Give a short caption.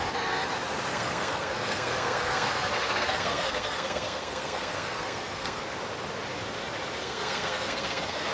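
Blizzard wind blowing hard over the ice: a dense, steady rushing noise that swells and eases a little.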